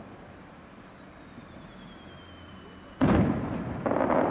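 Firework shell whistling with a slowly falling pitch, then a loud burst about three seconds in and a second burst a moment later, dying away in a rumbling tail.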